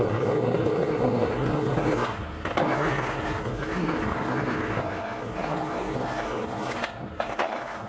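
Skateboard wheels rolling over concrete, a loud steady rumble, with a sharp clack about two and a half seconds in and a couple more near the end.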